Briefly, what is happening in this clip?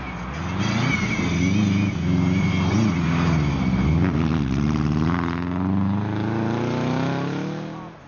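Rally car engines revving hard as cars accelerate along a snow-covered stage, the engine note climbing again and again through the gears.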